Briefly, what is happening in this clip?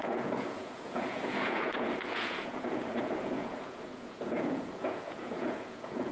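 Fireworks going off outside, heard from indoors: a continuous patter of muffled bangs and crackles.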